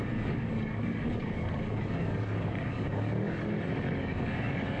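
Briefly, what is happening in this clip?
Non-wing sprint car's V8 engine running hard in hot laps, heard from inside the open cockpit. It is loud throughout, its pitch rising and falling as the throttle comes on and off through the corners.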